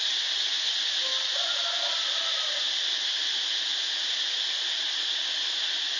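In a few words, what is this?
insects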